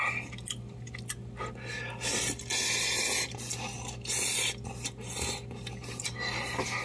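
A man slurping instant cup ramen noodles and chewing them, with a few noisy slurps around the middle and small wet clicks of chewing between them.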